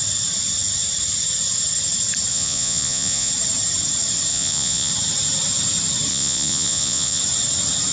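Steady outdoor ambience: a constant high-pitched hiss over an even low rumble, with one faint click about two and a half seconds in.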